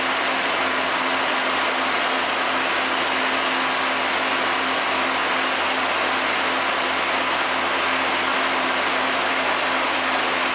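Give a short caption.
Shotcrete being sprayed onto rock: a steady, even hiss of compressed air and concrete from the nozzle over the constant hum of an engine-driven machine running at steady speed.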